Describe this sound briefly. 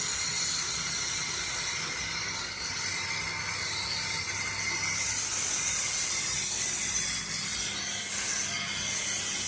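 Vibratory bowl feeder running: a steady electromagnetic hum under a loud, hissing rattle of screws travelling through the bowl and track.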